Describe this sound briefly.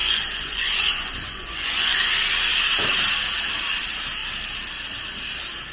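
Mini Q 1:28-scale 4WD RC car's small brushed motor and gearing whirring in swells as it is driven in bursts over a tiled floor.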